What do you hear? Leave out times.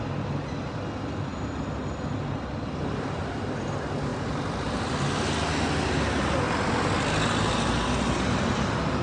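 City road traffic.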